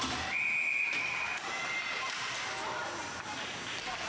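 Spectators in an ice rink shouting, with a thud near the start. About half a second in comes a single steady blast of a referee's whistle, lasting about a second.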